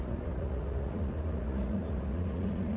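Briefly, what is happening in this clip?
Diesel engine of a DR2300-class railcar heard from on board, a steady low drone as the car runs along the museum track.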